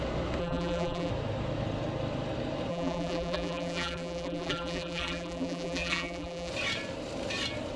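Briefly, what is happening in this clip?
Wok cooking on a high-output gas wok burner.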